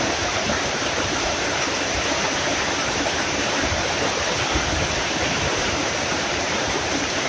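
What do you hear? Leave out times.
Tropical rain falling steadily: an even hiss with many scattered single drop impacts.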